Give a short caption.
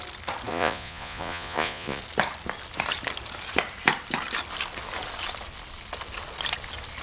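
A slotted metal skimmer stirring crayfish in a large cauldron of boiling water.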